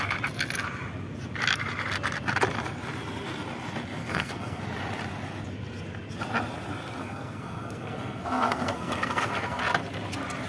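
A small plastic toy scooter pushed by hand across concrete and onto a wooden truck bed: its plastic wheels and body scrape and rattle, with scattered light clicks and knocks.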